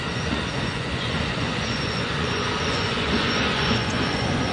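Amtrak Capitol Corridor bi-level passenger cars rolling past: a steady rumble of steel wheels on the rails, with a thin, steady high-pitched wheel squeal over it.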